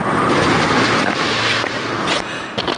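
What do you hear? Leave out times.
Skateboard wheels rolling on wet asphalt: a hiss that swells as the board comes close.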